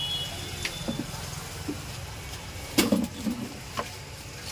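Light handling knocks and clicks on a cluttered workbench, a handful of them, the loudest about three seconds in, over a steady low hum.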